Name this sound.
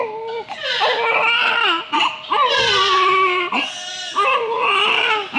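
baby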